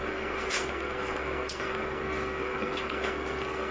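Crab and shrimp shells being cracked and picked apart by hand: a few sharp, separate clicks and cracks about a second apart, over a steady low hum in the room.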